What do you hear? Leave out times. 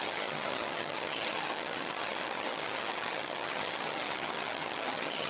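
Steady, even rushing hiss that does not change in level, with a few faint brief high ticks over it.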